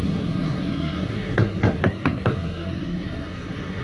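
Five quick, sharp knocks in under a second as a small plastic bottle is tapped to shake a blob of cream dish soap down from its neck to the bottom.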